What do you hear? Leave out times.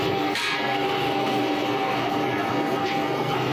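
Metal lathe turning a truck wheel rim while the cutting tool machines its edge: a steady mechanical drone.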